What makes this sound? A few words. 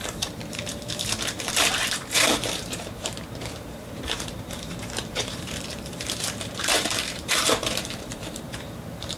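card pack wrapper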